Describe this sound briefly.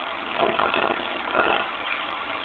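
A few faint, sharp clicks and creaks from the wooden load-test rig under about 110 pounds.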